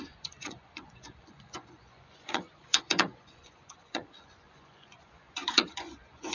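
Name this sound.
gas strut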